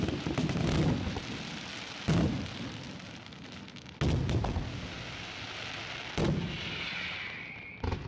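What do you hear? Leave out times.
Aerial fireworks display: a quick run of crackling pops.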